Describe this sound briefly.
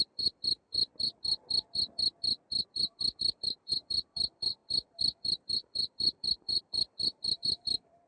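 Field cricket calling.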